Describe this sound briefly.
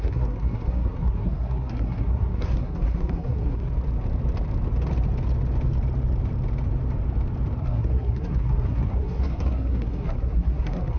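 A vehicle driving along a gravel road, heard from inside the cab: a steady low engine and tyre rumble with a low engine hum that rises and falls, and scattered light ticks.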